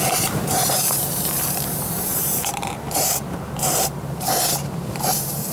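Aerosol can of Rust-Oleum dead flat top coat spraying onto a plastic duck decoy: a hiss of about two seconds, then four short puffs.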